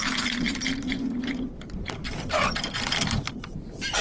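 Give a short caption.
Anchor chain paying out in bursts over the bow roller and the manual windlass gypsy, rattling and clanking metal on metal, over a steady low rumble.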